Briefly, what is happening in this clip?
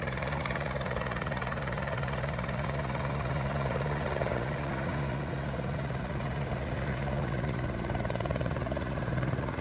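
Light helicopter coming in to land, its rotor and turbine engine running steadily and loud.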